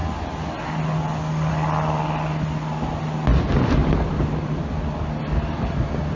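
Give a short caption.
Fireworks bursting.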